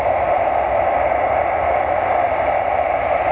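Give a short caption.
Steady rushing noise inside an Airbus A319-100 in flight: airflow and engine noise as an even hiss.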